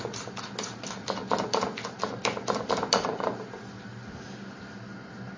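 A utensil beating an egg, yogurt and flour batter in a bowl, clicking rapidly against the bowl for about three and a half seconds, then stopping. The batter is still being brought to a thick, cake-batter consistency.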